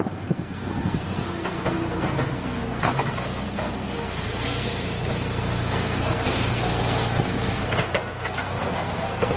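Tractor engine running steadily at idle.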